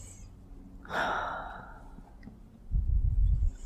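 A woman under hypnosis breathes out audibly in a long sigh that fades over about a second, starting about a second in. Near the end comes a short stretch of low, muffled rumbling bumps, the loudest sound here.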